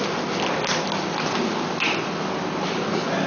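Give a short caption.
Packaged syringes being folded by hand and set down on a bench: a few sharp clicks and crinkles of the wrappers, about five clear ones, spread unevenly, over faint room noise.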